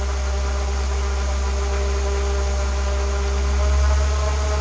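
Small 12 V brushed DC motor from a DVD drive, overdriven at about 34 volts, spinning a propeller at very high speed: a steady whine over a strong low hum. About four seconds in, the pitch steps up and the sound swells a little as the voltage is turned up.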